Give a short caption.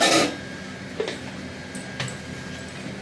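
Sujata mixer grinder blending a milky banana shake in its tall jar. A few sharp knocks and clinks come first.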